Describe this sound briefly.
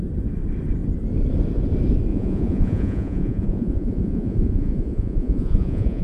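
Wind rushing over the microphone of a selfie-stick camera on a tandem paraglider in flight.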